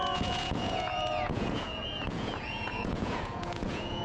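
Aerial fireworks going off overhead: an irregular series of sharp bangs and crackles, with high whistling tones between them.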